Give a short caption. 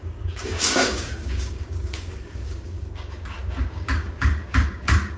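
A hand tool working on a shower drain body.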